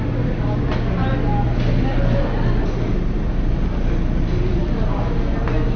vancouver, granville island, emily carr institute, cafe
students in the evening at the emily carr art institute cafe
soundmap international
social ambiences/ listen to the people - in & outdoor nearfield recordings